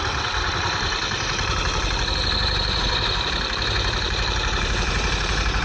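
A fishing boat's engine idling with a steady, even low pulse.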